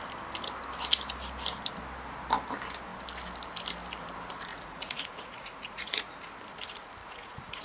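Labrador puppy chewing a raw chicken leg: irregular crunches and bites on the bone, with several sharper cracks scattered through.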